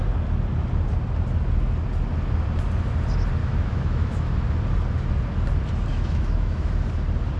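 Loud, steady low vehicle rumble with no breaks or changes.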